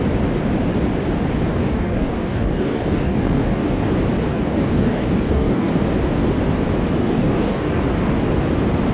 Soundscapes > Nature
Manzanita, 03/2025, waves from atop the dunes, beach ambiance
Waves from higher up, some beach goer ambiance, dog barking at me at 1:05
waves, passerby, dog, manzanita, wind, beach, oregon, water, field-recording, barking, ocean